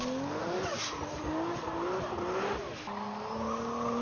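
Toyota Supra MkIV's turbocharged 2JZ-GTE straight-six held high in the revs while the car drifts, with the rear tyres squealing and skidding. The engine note drops about three seconds in.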